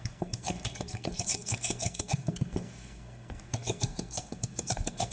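A plastic bottle of homemade seasoning paste being squeezed upside down over a bowl of juice: rapid, irregular crackling and clicking, dense for about three seconds and then thinning out.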